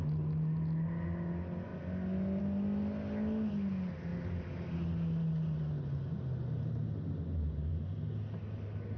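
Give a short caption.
A Honda Integra DC5's four-cylinder engine running hard at high revs, heard from inside the cabin on track.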